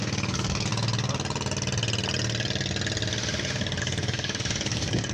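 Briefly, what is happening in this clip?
Small outrigger fishing boat's engine running steadily at idle.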